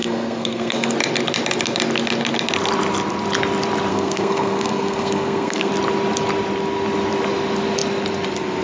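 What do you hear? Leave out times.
Thick soup being stirred with a spoon in a metal pot.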